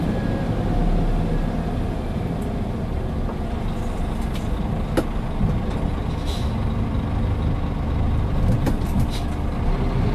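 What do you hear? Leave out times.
Scania P360 dump truck's diesel engine running steadily, heard from inside the cab.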